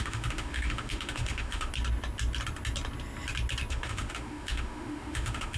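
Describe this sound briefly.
Typing on a BM43 40% mechanical keyboard fitted with Ms Piggy switches: quick, steady runs of key presses and clacks, broken by a few short pauses.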